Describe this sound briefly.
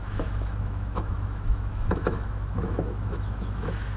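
Pliers clicking and scraping on a steel split pin as it is worked loose, about ten small sharp metallic clicks spread irregularly over a low steady background hum.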